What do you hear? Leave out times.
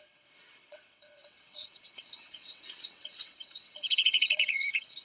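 Small birds chirping and calling.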